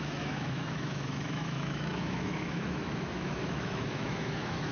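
Motorcycle traffic passing close by: a steady mix of small engines running and road noise.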